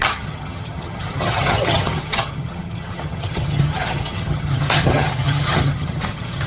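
Shipping-box packaging being handled and opened: scattered sharp knocks and clicks with some rustling, over a low steady hum.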